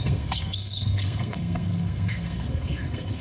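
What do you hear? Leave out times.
Baby macaque squealing.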